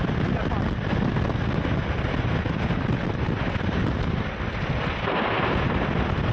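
Heavy storm noise from the thunderstorm around the tornado: rain and wind hitting the microphone as a dense, steady rush. A brief louder burst comes about five seconds in.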